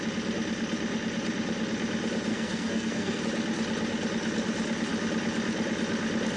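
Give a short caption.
3ES4K two-section electric freight locomotive approaching with a train of tank cars: a steady low electric hum that grows slowly louder as it nears.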